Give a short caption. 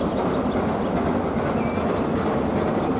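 Steam locomotive chugging as it approaches, its sound growing steadily louder.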